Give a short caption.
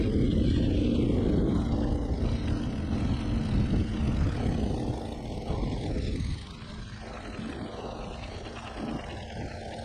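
String trimmer running.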